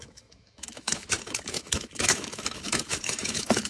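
Plastic ball-pit balls and small toy trains clattering and rattling against each other as a hand rummages through the pile, a brief burst at the start and then a dense run of rapid clicks from about a second in.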